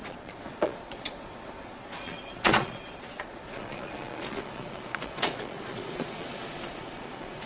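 Office photocopier making a copy: short keypad beeps, a loud clunk about two and a half seconds in, then the machine runs with a steady hum and occasional clicks.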